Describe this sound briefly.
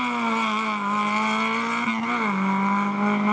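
Autobianchi A112 Abarth rally cars' small four-cylinder engines driven hard through bends. The pitch climbs through the gears and falls back on lifts and downshifts, over and over.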